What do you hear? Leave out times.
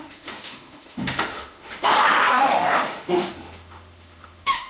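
Dogs vocalizing in play: a run of short, sharp yelps and barks.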